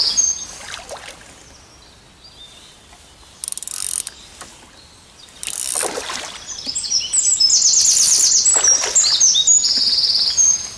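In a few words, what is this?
bird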